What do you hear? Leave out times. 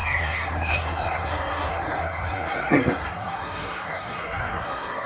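Insects chirring outdoors: a steady, unbroken high-pitched trill.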